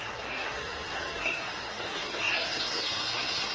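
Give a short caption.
Woodland ambience: a steady outdoor background hiss with wild birds singing.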